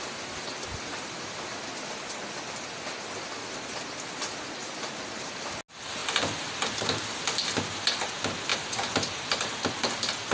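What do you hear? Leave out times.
Heavy rain falling steadily.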